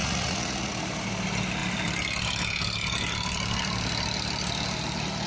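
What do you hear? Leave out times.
Farmtrac 45 tractor's three-cylinder diesel engine working under load as it pulls a trolley heaped with soil through mud.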